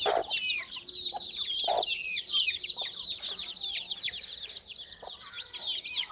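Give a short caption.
A brood of country-chicken chicks peeping continuously in high, rapid chirps, with a hen giving low clucks now and then.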